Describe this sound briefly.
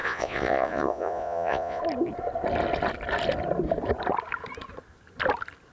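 Swimming-pool water splashing and sloshing around a waterproof camera as it goes under and comes up through the surface, with muffled underwater bubbling and a few sharp knocks.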